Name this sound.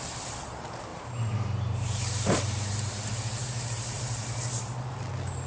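hot metal sizzling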